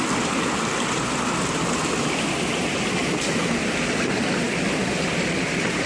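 Shallow stream water running steadily, low in the dry season with only the middle channel flowing.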